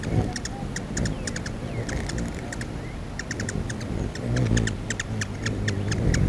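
Hummingbirds squabbling around a nectar feeder: quick runs of high, squeaky chip notes and chatter, over the low buzzing hum of their wings, which grows stronger near the end. A brief low bump comes just at the start.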